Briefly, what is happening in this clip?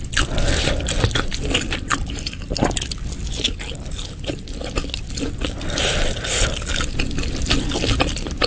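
Close-miked eating sounds for ASMR: wet chewing and mouth sounds with many small clicks throughout.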